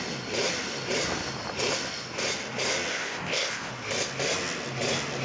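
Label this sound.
motorcycle engine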